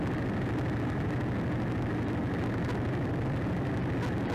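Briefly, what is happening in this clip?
Motorcycle heard through a handlebar-mounted dashcam's own microphone.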